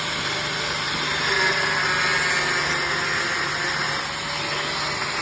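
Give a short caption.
Small angle grinder running steadily, its disc cutting into a black plastic underbody cover, with a hissing grind over the motor's whine.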